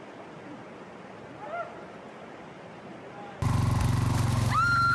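A steady rushing noise, then an abrupt switch to a ride-on lawn mower's engine running loudly. About a second after the switch, a woman gives a short high scream, the loudest sound here.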